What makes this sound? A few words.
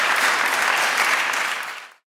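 applause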